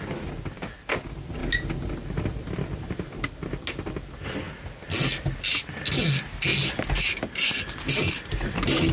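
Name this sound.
fishing line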